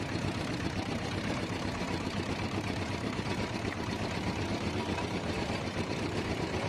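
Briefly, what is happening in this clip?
Small engine running steadily, driving a sugarcane juice press through a belt and pulleys while cane stalks are crushed between its steel rollers.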